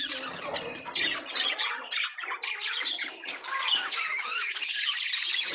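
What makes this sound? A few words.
budgerigar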